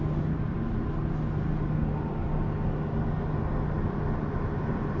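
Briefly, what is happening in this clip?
Steady hum and rumble inside a ferris wheel gondola, with a low drone under an even wash of noise.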